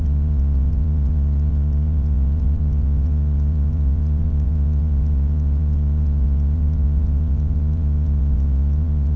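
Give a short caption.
Hotpoint Aquarius washing machine giving off one steady, unchanging low hum while its drum is at rest during the hand-wash soak.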